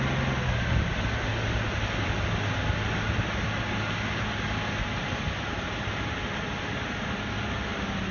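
300-horsepower outboard motor running at cruising speed with the boat under way, over the rush of the wake. The engine note drops slightly about half a second in.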